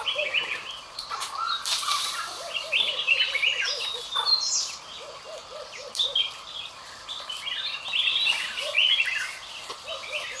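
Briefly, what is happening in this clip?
A chorus of forest birds chirping and calling, many short calls overlapping throughout, over a faint steady background band.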